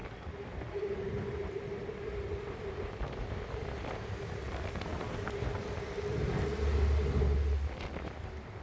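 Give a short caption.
Engine and road noise heard from inside a moving vehicle in city traffic.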